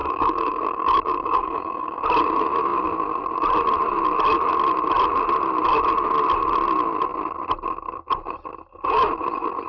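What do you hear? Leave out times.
Radio-controlled car's motor and drivetrain running with a steady high whine, with scattered clicks and rattles as it drives.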